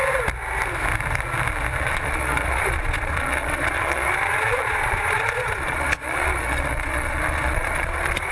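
Kart cross's motorcycle engine at race pace on a dirt track, its revs rising and falling through the corners, with a brief sharp cut about six seconds in. It is heard from a camera on the kart's nose, over heavy low rumble and wind noise.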